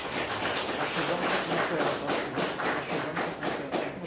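Audience applauding: dense clapping from many hands that thins a little near the end.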